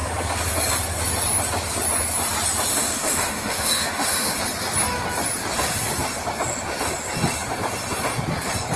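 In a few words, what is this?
train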